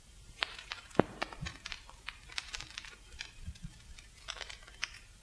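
Vinyl record surface noise in the silent groove between tracks: faint scattered crackles and pops, starting about half a second in.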